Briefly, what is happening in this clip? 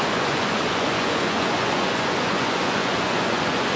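Shallow, rocky river rushing over rapids: a steady, even rush of water.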